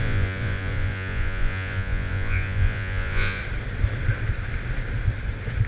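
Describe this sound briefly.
Wind buffeting the camera's microphone during a downhill ski run: a gusty low rumble over the steady hiss of sliding on packed snow, with a few faint scrapes.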